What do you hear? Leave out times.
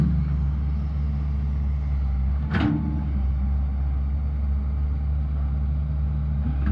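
Caterpillar 320 hydraulic excavator's diesel engine running steadily as it digs, swings and dumps mud.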